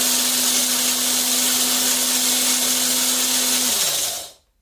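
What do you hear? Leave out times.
A few sharp clicks and knocks.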